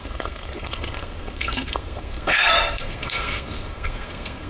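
A man drinking from a bottle: liquid and swallowing sounds, with a louder burst of noise about two and a half seconds in and a sharp click just after. Pine cones burning in a small wood-gas stove give sparse crackles throughout.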